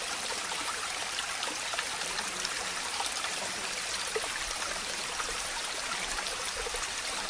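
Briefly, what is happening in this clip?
Steady water noise: a dense, even hiss with many small ticks like falling drops.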